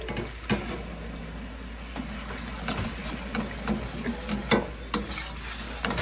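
Metal spoon stirring a thick, sweet barbecue-style sauce in a small frying pan on a low flame. The sauce is sizzling steadily, and the spoon scrapes and clinks against the pan several times, sharpest about half a second in and about four and a half seconds in.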